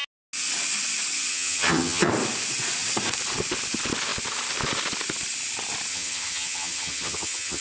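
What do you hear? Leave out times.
Knocking and clattering of a paint pressure pot being loaded and its lid handled.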